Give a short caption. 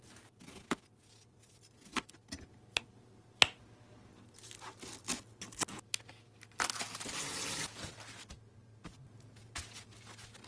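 Kitchen knife slicing and chopping onion and raw fish on a plastic cutting board: irregular sharp knocks of the blade on the board, with stretches of noisy scraping and cutting.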